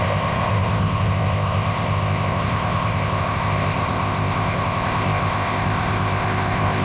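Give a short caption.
New Holland tractor's diesel engine running steadily while pulling a McHale round baler.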